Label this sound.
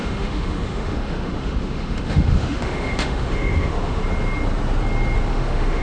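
reversing alarm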